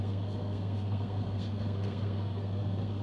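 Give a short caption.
Bathroom exhaust fan running with a steady, even hum.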